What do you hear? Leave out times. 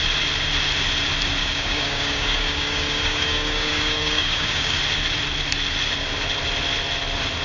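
Sportbike engine heard from the rider's seat while cruising, its pitch rising and falling with the throttle.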